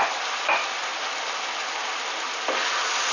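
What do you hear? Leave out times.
Chicken and vegetables sizzling steadily in a stainless steel frying pan.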